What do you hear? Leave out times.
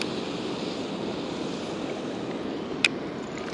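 Steady rush of water pouring over and churning below a spillway, with a few short sharp clicks scattered through it.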